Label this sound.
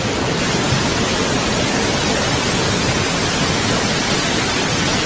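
static noise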